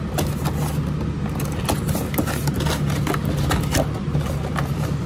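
An action figure's cardboard box and clear plastic tray being opened by hand, with scattered clicks, scrapes and crinkles of cardboard and plastic. A steady low hum runs underneath.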